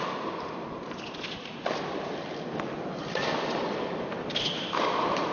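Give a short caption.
A tennis serve and rally on an indoor hard court.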